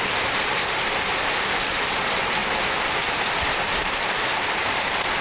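Steady rain falling on wet ground and tiled roofs, an even, unbroken hiss.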